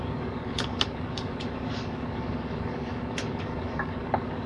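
Truck engine running steadily, heard from inside the cab, with a few light clicks scattered through it.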